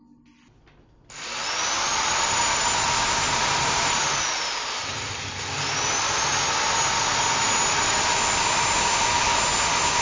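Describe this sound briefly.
Handheld rotary tool with a small abrasive stone bit grinding at the inside of an old flashlight's back lid.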